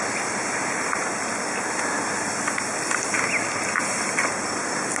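A steady, faint outdoor background with about half a dozen brief, soft sounds from a small group of week-old Khaki Campbell ducklings feeding and moving in the grass.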